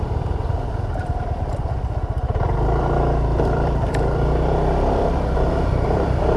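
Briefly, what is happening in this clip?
Small motorcycle engine running steadily while being ridden, loud, with most of its sound low-pitched.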